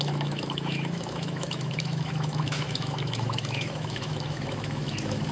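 Water from a small tabletop rock waterfall pouring in a thin stream into the basin below: a steady splashing trickle, with a low steady hum underneath.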